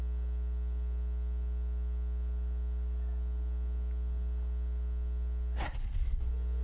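Steady electrical mains hum, with a brief burst of noise about five and a half seconds in.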